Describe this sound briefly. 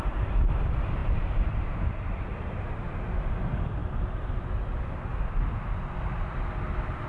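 Boeing 747-400 jet engines running as the jumbo rolls along the runway after landing: a loud, steady, heavy rumble with a faint hum.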